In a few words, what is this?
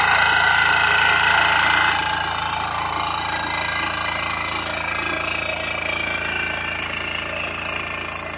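power tiller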